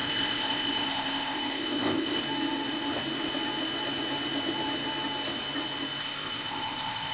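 Artillery X3 Plus bed-slinger 3D printer running a fast print: a steady high whine with a lower motor tone that starts and stops in stretches as the print head and bed make their quick moves.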